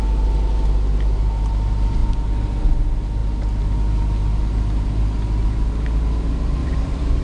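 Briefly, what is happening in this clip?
Steady low rumble of a car driving along a road, heard from inside the cabin, with a faint thin whine above it.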